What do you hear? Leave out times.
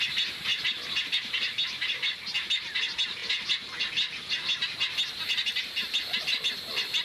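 Outdoor nature ambience: a steady, dense chorus of rapid high-pitched chirps.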